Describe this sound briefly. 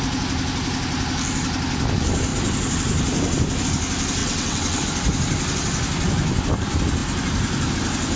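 A boat's engine running steadily, heard from on board: an even drone with a low hum, with people talking over it.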